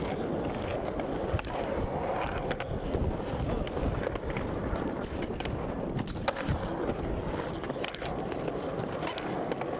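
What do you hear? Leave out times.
Skateboards rolling over rough concrete, with the scrape of trucks grinding a ledge and many sharp clacks of boards popping and landing.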